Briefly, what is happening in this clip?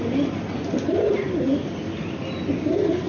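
Domestic pigeon cooing.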